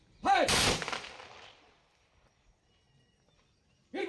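A shouted drill command, then at once a ceremonial volley of rifle shots fired into the air by a police guard of honour, one loud crack with its echo dying away over about a second.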